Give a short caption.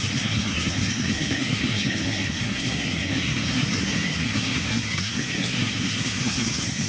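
Tank cars of a long freight train rolling past close by: a steady rumble of steel wheels on the rails.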